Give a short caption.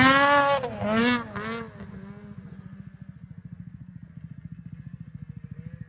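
Snowmobile engine revving hard as the sled accelerates past, its pitch swooping up and down.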